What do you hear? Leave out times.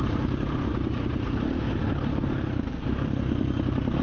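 KTM 350 XC-F dirt bike's single-cylinder four-stroke engine running hard while ridden, the revs climbing and dropping again and again with throttle and gear changes.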